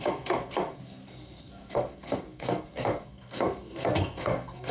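Knife chopping on a cutting board in quick regular strokes. There is a brief pause about half a second in, then the chopping carries on at about three strokes a second.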